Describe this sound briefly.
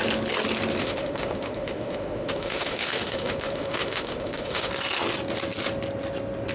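Foil trading-card pack wrappers crinkling and tearing in irregular bursts as Panini Prizm football packs are handled and opened.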